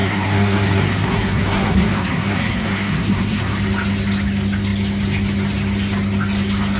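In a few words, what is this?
washing machine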